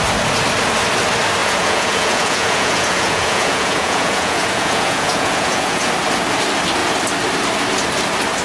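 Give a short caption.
Steady heavy rain falling, with many small drop ticks close by from water dripping off the roof eave.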